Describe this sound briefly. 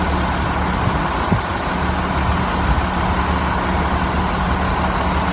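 Idling car engines giving a steady low hum that does not change.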